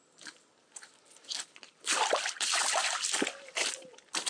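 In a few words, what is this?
footsteps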